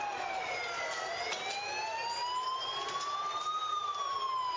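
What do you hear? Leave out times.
Police vehicle siren sounding a slow wail, its pitch sliding up and down.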